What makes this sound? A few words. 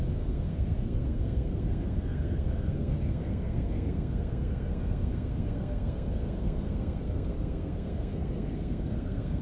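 wind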